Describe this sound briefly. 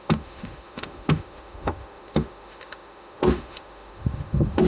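Hatchet chopping and splitting firewood into kindling on a log, in irregular strikes: a few hard, sharp blows, runs of lighter taps.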